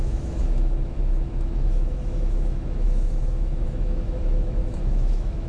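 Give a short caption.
Inside the cabin of a moving Ford: steady engine and road rumble with a low, even engine drone.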